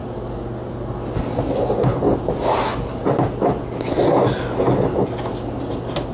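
Clear acrylic stamping block and other craft supplies handled on a tabletop: a scatter of light knocks, clicks and taps, the loudest a short clatter just past the middle.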